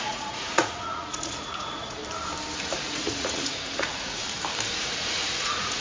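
Metal spoon stirring thick gram-flour batter in a stainless steel bowl: a wet, crackly mixing noise, with occasional clinks of the spoon against the bowl, the sharpest about half a second in.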